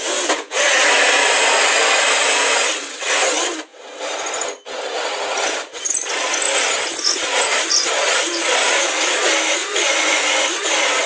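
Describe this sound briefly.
A cordless drill runs a hole saw through plywood in a long cut, with several brief stops.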